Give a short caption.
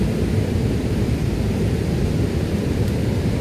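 A steady, low rushing noise at an even level.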